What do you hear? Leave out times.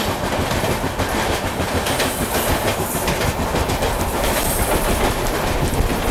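Train running at speed, wheels clattering over the rails, with several blasts of a locomotive horn.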